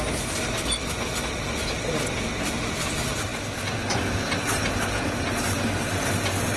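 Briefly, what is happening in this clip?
Large manual lathe turning a heavy steel eccentric shaft, with the cutting tool working the steel: a steady, dense grinding rumble with scattered sharp clicks.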